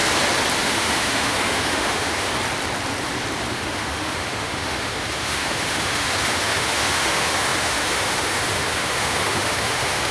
淡水區崁頂里, New Taipei City - at the seaside
at the seaside, Sound waves, Aircraft flying through
Zoom H2n MS+XY
Tamsui District, New Taipei City, Taiwan, 5 April 2016, ~17:00